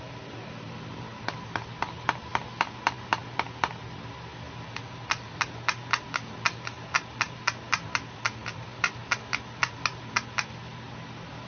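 Pink plastic toy camera clicking as its shutter button is pressed over and over: two runs of quick, sharp clicks, about four a second, with a short pause between them.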